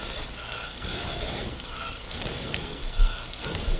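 Pork skin deep-frying in hot oil in an aluminium pot: a steady sizzle with scattered small crackles as the rinds puff up into chicharon.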